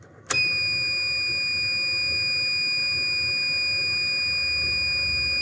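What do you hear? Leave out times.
Ignition switched on in a BAW Fenix dump truck cab: clicks and a short beep.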